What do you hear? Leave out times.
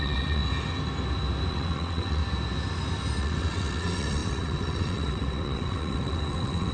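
Train rolling past on a sharp curve.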